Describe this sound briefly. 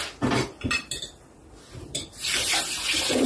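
Knife and fork clinking and scraping on a china plate while cutting food, as a few separate clicks.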